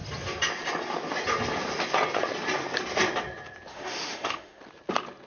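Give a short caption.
Rattling and metallic clinking of horse tack being handled close to the microphone.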